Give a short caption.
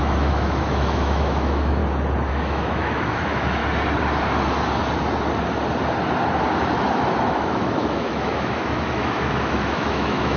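Steady roar of traffic on a busy multi-lane motorway carrying mostly heavy trucks. Tyre noise and engines swell and ease as vehicles pass, over a constant low rumble.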